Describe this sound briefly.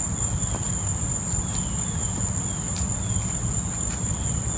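Insects sounding a steady, unbroken high tone.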